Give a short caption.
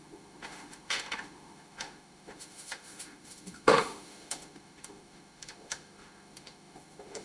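Scattered clicks and knocks of a plastic doorbell chime housing being handled against the wall while a screwdriver drives its mounting screw.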